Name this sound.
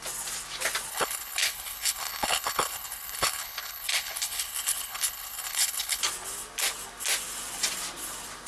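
stapler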